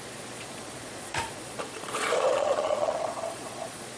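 A slotted spoon knocks sharply once on the canning funnel. Then a spoonful of wet baked beans in molasses sauce slides off it through the plastic funnel into a glass pint jar, with a wet, sloshing sound lasting about a second and a half.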